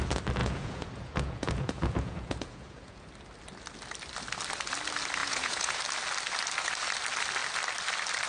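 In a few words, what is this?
fireworks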